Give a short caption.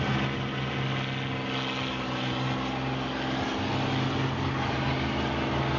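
Combine harvester engines running steadily in the derby arena, a deep even drone.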